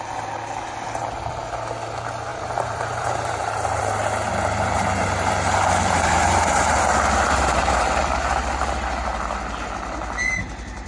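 2018 Polaris Ranger XP 1000 side-by-side driving past on gravel: its parallel-twin engine runs steadily and the tyres crunch over the gravel. The sound grows louder as the vehicle approaches, drops in pitch as it passes, and fades as it drives away. A brief high tone near the end.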